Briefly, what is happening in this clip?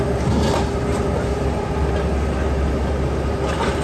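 Rail-mounted tie crane's engine running steadily on the track during tie replacement.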